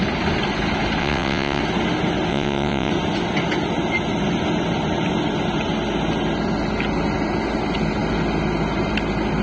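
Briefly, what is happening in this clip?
The diesel engine of a Sonalika DI-50 tractor runs steadily as the tractor manoeuvres with a loaded trolley.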